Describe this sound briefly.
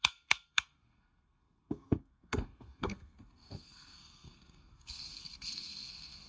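Hand tools working on a car alternator as it is taken apart.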